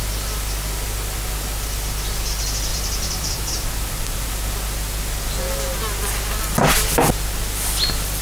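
A faint, steady low hum, with two sharp little clicks about half a second apart a little past six and a half seconds in, as fine metal tweezers handle a small photo-etched brass part.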